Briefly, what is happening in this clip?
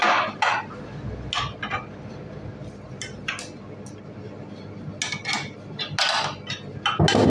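Irregular metal clinks and knocks of a wood lathe's steel tool rest being shifted and its locking lever worked.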